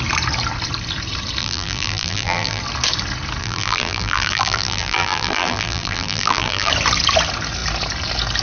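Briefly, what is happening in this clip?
Tap water running into a stainless steel sink and onto leafy vegetables, with frequent short splashes and knocks as hands rub and turn the vegetables under the stream.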